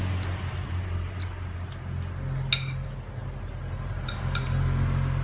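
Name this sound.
spoon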